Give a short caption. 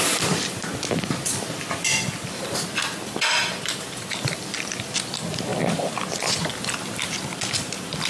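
Pug chewing and eating a piece of cheddar cheese: a run of short wet mouth clicks and smacks.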